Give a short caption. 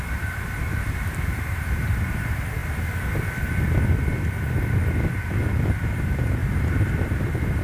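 Boeing 747 Shuttle Carrier Aircraft's four turbofan jet engines at low power as it rolls slowly along the runway after landing: a steady rumble that swells and fades, with a thin steady whine above it.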